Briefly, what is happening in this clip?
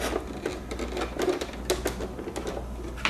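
Quick run of small plastic clicks and scrapes as a metal pick pries at the plastic speaker connector in the back of a Mercedes W220 instrument cluster housing.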